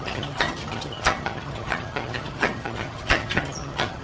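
Sharp metallic clicks and knocks from a shop engine hoist and the engine hanging on it as the engine is worked down into the car's engine bay, one about every two-thirds of a second over a low steady hum.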